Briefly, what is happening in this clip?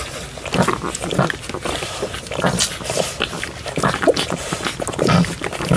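A litter of 13-day-old Boston terrier puppies nursing from their mother: irregular wet suckling and smacking sounds, many small clicks at an uneven pace.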